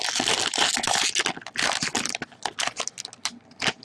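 Foil wrapper of an Upper Deck hockey card pack being torn open and crinkled in the hands. There is a dense burst of crackling for about the first second and a half and another around two seconds in, then scattered short crackles.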